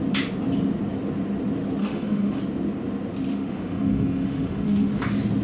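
Heavy rain falling in a steady rush, with single drops ticking sharply close to the microphone about once a second.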